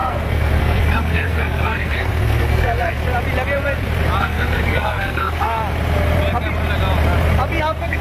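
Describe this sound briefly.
Farm tractor engine running steadily under load while it levels a field, heard from the seat as a constant low drone.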